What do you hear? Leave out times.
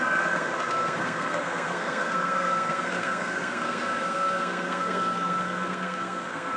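Model trains running on a layout: a steady mechanical whine and rumble of motors and wheels on track, with scattered light clicks in the later part.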